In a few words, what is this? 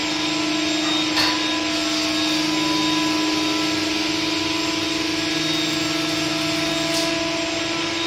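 woodworking machinery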